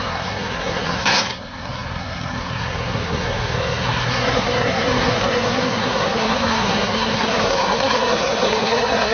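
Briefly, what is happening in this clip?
Diesel engine of a Bobcat T190 tracked skid steer idling steadily.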